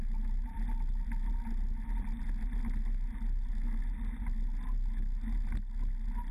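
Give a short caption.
Heavy rumble and wind buffeting on a camera mounted low on a mountain bike riding a rough dirt track, loud throughout.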